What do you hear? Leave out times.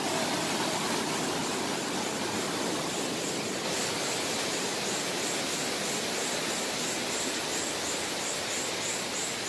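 Waterfall water rushing steadily over rocks, a constant full-band roar with no breaks.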